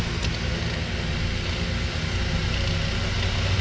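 Small oscillating electric fan running steadily close by: an even whir of air over a low hum.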